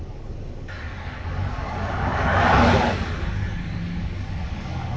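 Steady road and engine rumble of a moving car. A passing vehicle whooshes by, swelling and fading about three seconds in.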